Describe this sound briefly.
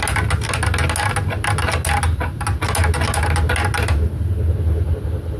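Metal teaspoon clinking against the inside of a glass mug while stirring.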